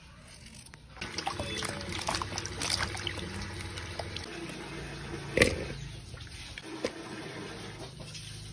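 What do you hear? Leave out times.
Water sloshing and splashing in a metal bowl as cut pumpkin pieces are dropped in and rinsed by hand, with a few light knife clicks.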